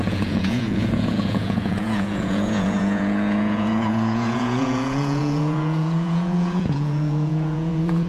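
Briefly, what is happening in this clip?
Formula 4 race car engine accelerating hard past trackside, its pitch climbing steadily.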